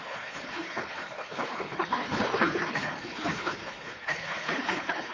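Union Pacific freight train's coal gondola cars rolling past. The steel wheels on the rails give a steady rumble with irregular knocks and clanks, loudest around the middle.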